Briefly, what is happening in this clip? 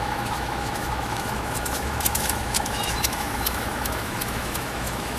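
City street traffic: a steady low rumble of passing cars and buses.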